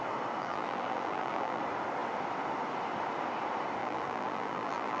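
Steady background noise of distant city road traffic, an even hum without distinct events.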